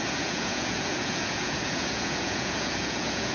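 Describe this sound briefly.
Water rushing over a small waterfall, a steady even rush with no change in level.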